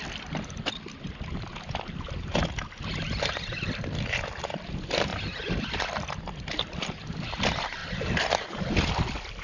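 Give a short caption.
Wind buffeting the microphone while a hooked speckled trout is reeled in on a spinning rod and reel, with scattered clicks and knocks throughout.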